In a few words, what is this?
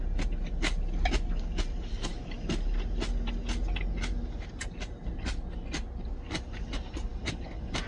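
eating noodles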